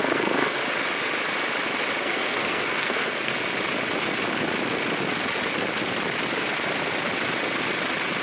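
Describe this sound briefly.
Helicopter noise heard on board: a steady rotor and engine rush, with a thin, steady high whine running through most of it.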